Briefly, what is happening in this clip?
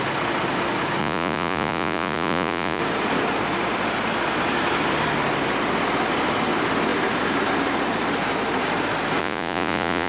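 Fire engine's diesel engine running steadily as the truck manoeuvres.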